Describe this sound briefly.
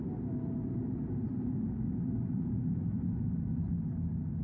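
Boeing 737-800's CFM56-7B turbofan engine spooling up for takeoff, heard from inside the cabin.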